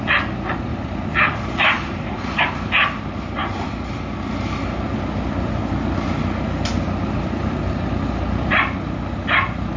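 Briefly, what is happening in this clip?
Anatolian Shepherd puppies barking in short, high barks.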